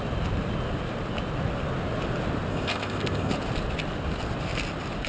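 Steady low wind rumble on the camera microphone, with a few light clicks in the last couple of seconds.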